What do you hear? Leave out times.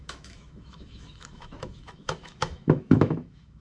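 Metal parts of a sewing machine and hand tools clicking and knocking during disassembly. Light clicks are scattered throughout.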